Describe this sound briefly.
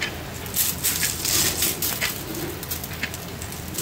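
Salt sprinkled from a spoon onto frozen French fries on baking paper: faint pattering of grains and light ticks, in several short spells.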